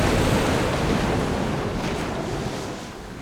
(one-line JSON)
{"title": "嵵裡沙灘, Magong City - At the beach", "date": "2014-10-23 13:29:00", "description": "At the beach, Windy, Sound of the waves\nZoom H6+Rode NT4", "latitude": "23.53", "longitude": "119.57", "altitude": "6", "timezone": "Asia/Taipei"}